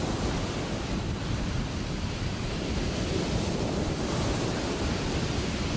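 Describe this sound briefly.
Ocean surf.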